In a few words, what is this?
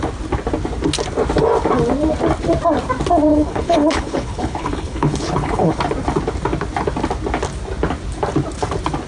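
chicken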